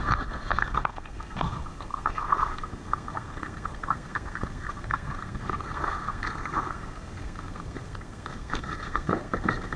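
Irregular clicking, ticking and knocking from a fishing reel and rod being worked in a canoe while a brook trout is reeled in and netted. There is a cluster of louder knocks in the first second.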